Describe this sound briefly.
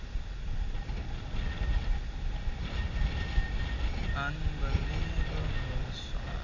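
Wind buffeting the microphone: a steady low rumble.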